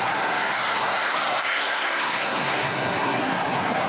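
Car engine running hard at high revs, its pitch shifting a little, with a thin high whistle falling away about two seconds in.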